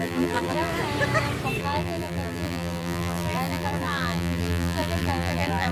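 Women talking, with a steady low rumble of street traffic underneath.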